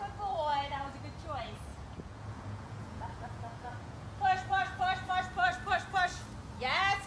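A woman's excited, high-pitched voice praising a dog: short calls at first, then a quick run of about eight repeated syllables around the middle, and a rising-and-falling call near the end.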